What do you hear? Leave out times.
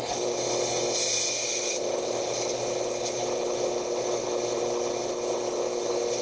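Bandsaw running and cutting through a block of African padauk: a steady motor hum under the rasp of the blade in the wood.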